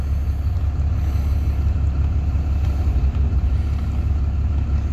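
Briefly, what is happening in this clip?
Ram 2500 pickup's engine idling steadily, a low even rumble heard from inside the cab.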